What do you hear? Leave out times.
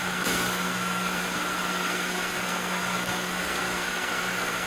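Steady electric hum and whir of a wall-mounted fan.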